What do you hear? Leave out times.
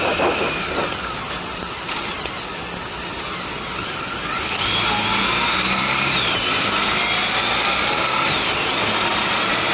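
Honda ST1300 Pan European's V4 engine and wind noise on a helmet camera. The bike slows through a bend.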